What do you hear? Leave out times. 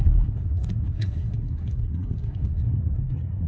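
Car-interior road noise: a steady low rumble from the tyres and engine while driving.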